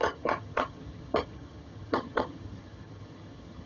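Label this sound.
pop-it toy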